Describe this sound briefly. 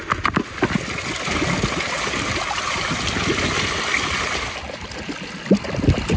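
Water splashing and sloshing in a broad metal tray as strawberries are washed by hand, over a steady trickle of water.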